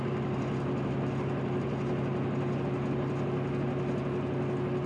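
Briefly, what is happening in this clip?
Inside an MCI D4500CL coach cruising at highway speed: its Cummins ISM diesel drones steadily under road and tyre noise.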